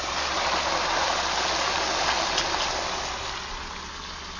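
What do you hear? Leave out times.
Whole flour-dredged blacktail snapper deep-frying in a wok of hot oil.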